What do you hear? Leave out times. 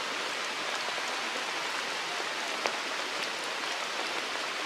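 A steady, even hiss with no pitch, like rain or running water.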